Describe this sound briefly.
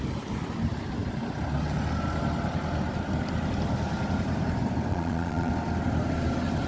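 Caterpillar 416D backhoe loader's diesel engine running steadily as the machine drives along the beach with a bucket of sand.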